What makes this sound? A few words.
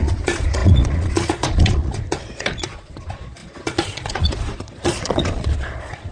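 clicks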